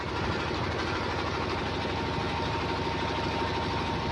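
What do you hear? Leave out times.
29 hp Petter diesel engine running steadily.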